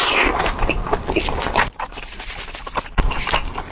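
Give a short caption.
Close-up eating sounds of a whole chili-coated roast chicken: biting, tearing and chewing the meat and skin, a dense run of wet smacks and small clicks.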